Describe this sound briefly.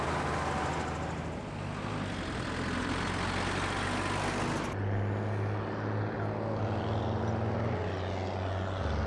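Diesel engines of Mercedes-Benz MB trac tractors and a Unimog driving past one after another, a steady engine drone.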